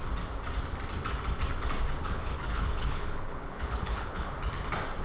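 Irregular clicks and creaks from a computer mouse and desk being handled close to the microphone, several a second, with a louder click about four and a half seconds in.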